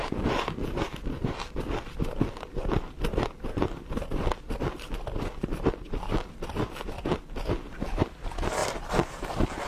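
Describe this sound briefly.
Close-miked chewing of dry freezer frost.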